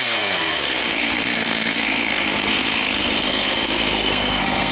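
Chainsaw engine dropping from a brief rev back to idle in the first second, then idling steadily.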